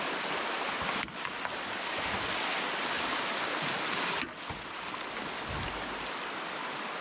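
Steady rush of moving brook water, broken by two abrupt cuts in the sound, about one and a half and four and a half seconds in.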